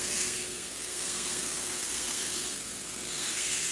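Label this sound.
spray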